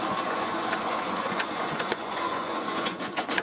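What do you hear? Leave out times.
A machine running steadily with a rattling, geared whir.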